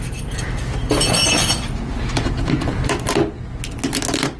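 A small tool breaking the tape seal on a cardboard box: scattered sharp clicks and light clinks, with short scratchy tearing and scraping against the cardboard about one and a half seconds in and again near the end.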